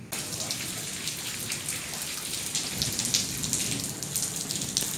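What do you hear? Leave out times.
Rain falling steadily.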